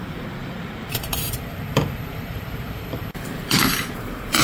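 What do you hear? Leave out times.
Ceramic dishes and kitchenware knocking and clinking.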